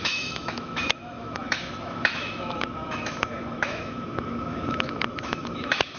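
Hand hammer striking a red-hot steel bar on the edge of an anvil, drawing its end out to a taper. The blows come sharp and ringing, about two a second at an uneven pace.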